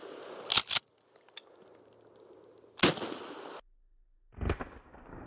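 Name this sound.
shotgun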